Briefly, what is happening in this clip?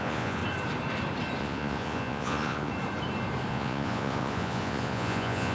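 Double-stack intermodal well cars rolling past at track speed: a steady rumble of steel wheels on rail, with scattered clicks from the wheels and a faint high squeal that comes and goes.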